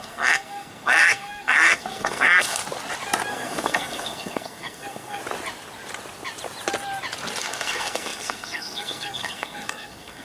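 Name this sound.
duck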